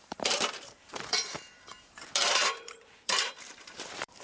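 Titanium wood stove plates and nested chimney pipe clinking as they are handled in the canvas carry bag, with rustling of the bag and a louder scrape about two and a half seconds in.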